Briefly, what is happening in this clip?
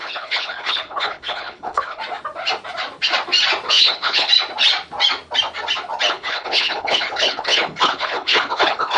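Chukar partridges calling.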